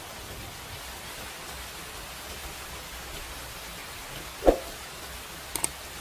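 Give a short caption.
Steady hiss of background noise.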